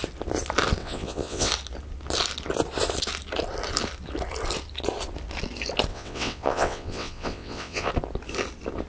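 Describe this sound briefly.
Close-miked crunching and chewing of Korean fried chicken with shredded green onions (pa-dak): a steady run of crisp, irregular bites and chews.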